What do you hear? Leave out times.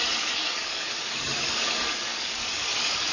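Band saw mill cutting through a teak log.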